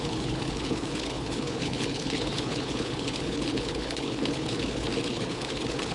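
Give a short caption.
Heavy rain pelting a moving car, mixed with tyre hiss and road noise on the wet road: a steady rush dotted with many small drop hits.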